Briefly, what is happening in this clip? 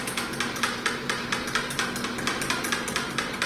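Metal lathe running with a steady hum as a cutting tool chamfers the edge of a steel part, giving stretches of gritty scraping from the cut, separated by short pauses and a few sharp knocks.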